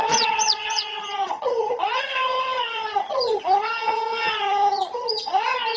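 An infant crying in about four long wailing cries. Baby poultry peep in short high chirps over it at the start and again about four and a half seconds in.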